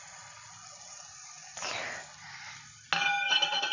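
Chopped capsicum and tomatoes frying with a faint steady sizzle in a steel pan, with a brief swish just under two seconds in. About three seconds in, a spatula starts stirring the vegetables, scraping loudly against the steel pan, which rings.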